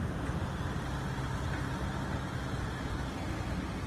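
Caterpillar forklift engine running steadily with a low, even hum.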